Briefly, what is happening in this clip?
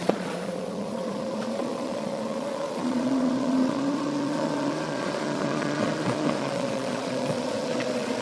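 Two-stroke Yamaha 115 hp oil-injected outboard on a Glastron runabout running across the lake.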